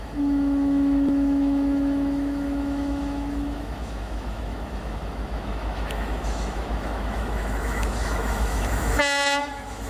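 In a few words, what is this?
train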